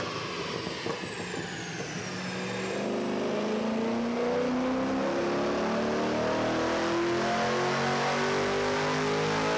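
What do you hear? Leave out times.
Heads-and-cam 6th-gen Camaro V8 making two full-throttle dyno pulls through its Kooks headers and Corsa exhaust.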